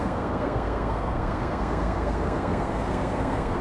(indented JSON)
{
  "title": "大圳路 Dazun Rd., Zhongli Dist. - traffic sound",
  "date": "2017-08-02 15:02:00",
  "description": "Under the highway, traffic sound\nZoom H2n MS+XY",
  "latitude": "24.99",
  "longitude": "121.23",
  "altitude": "109",
  "timezone": "Asia/Taipei"
}